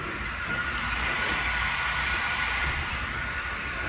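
Small DGLK bladeless neck fan running on the second of its three speeds: a faint, steady rush of air with a thin high motor whine.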